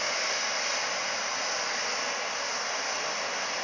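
Airbus A320-214's CFM56 turbofan engines running at taxi power as the jet rolls past: a steady high whine over an even rushing hiss.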